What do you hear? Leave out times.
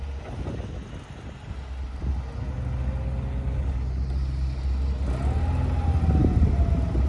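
Caterpillar TC60SA propane forklift's engine idling and being revved up several times as the forklift is worked, with a whine that rises and falls in pitch along with the revs.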